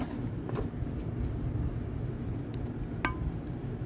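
Light handling noises as a light is moved around over a cylinder head, with one sharp, ringing metallic clink about three seconds in, over a steady low hum.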